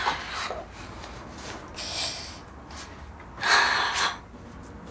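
A girl sighing and breathing out heavily, three breathy exhalations a second or two apart.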